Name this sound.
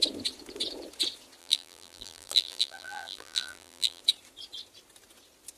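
bird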